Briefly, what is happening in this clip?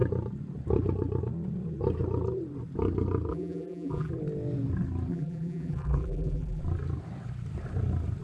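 Lions growling and snarling over a zebra kill as they feed, a continual run of short, rough calls.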